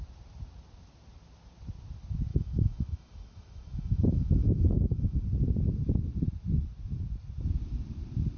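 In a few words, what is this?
wind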